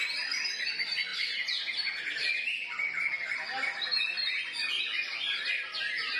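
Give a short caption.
Many caged white-rumped shamas (murai batu) singing at once in contest: a dense, unbroken chorus of overlapping fast chirps, trills and whistles.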